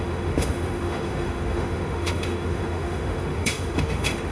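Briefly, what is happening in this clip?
Close-up eating sounds: fingers squishing and gathering soft rice on a plate, with scattered small clicks and wet squishes over a steady low hum.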